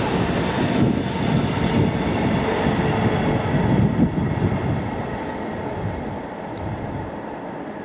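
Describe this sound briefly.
Class 60 diesel-hauled freight train of covered steel-coil wagons rolling past.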